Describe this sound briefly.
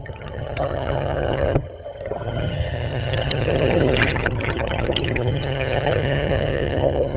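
Yamaha F350 V8 outboard heard from underwater, running with a steady low hum and a wavering tone, over gurgling water.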